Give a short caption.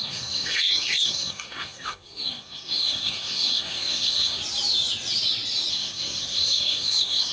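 Budgerigar chicks cheeping.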